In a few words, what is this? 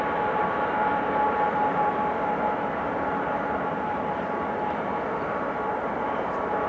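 freight train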